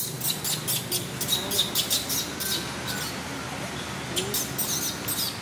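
A rapid run of short, high chirps for about three seconds, then a pause, then a few more about four and a half seconds in.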